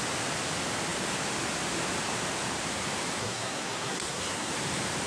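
Steady rush of water from a rocky creek running over stones and small cascades, with one brief sharp click about three and a half seconds in.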